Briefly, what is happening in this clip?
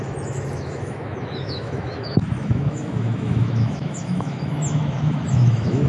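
Songbirds chirping, many short high calls scattered through, over a low steady rumble.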